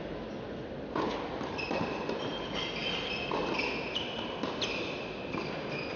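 Tennis rally on an indoor hard court: a few sharp racket strikes on the ball, spaced about a second apart, starting about half a second in. Shoes squeak on the court surface between the hits.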